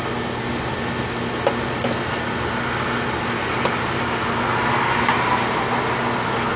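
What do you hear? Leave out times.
A steady low hum and hiss, broken by a few small sharp metallic clicks as a screwdriver works screws loose from an aluminium amplifier chassis panel; one click rings briefly.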